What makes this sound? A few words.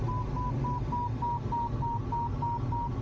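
variometer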